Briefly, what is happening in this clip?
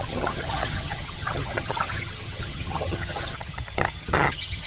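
A kayak paddle dipping and pulling through calm river water beside an inflatable kayak, in an uneven series of splashes and drips.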